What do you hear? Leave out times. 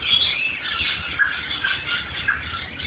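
A dense chorus of many birds chirping and whistling together, overlapping without pause.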